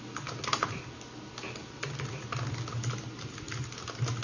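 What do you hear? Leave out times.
Fast typing on the GPD Pocket 3 mini laptop's keyboard: a steady stream of faint, quick key clicks.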